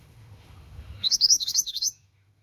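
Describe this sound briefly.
Female mantenan gunung, a minivet, singing.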